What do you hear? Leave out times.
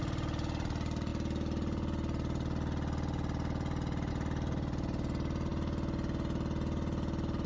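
Outrigger bangka boat's inboard engine running steadily underway, heard from on board.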